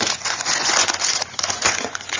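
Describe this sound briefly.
Clear plastic bag holding SATA cables crinkling and crackling as it is picked up and handled.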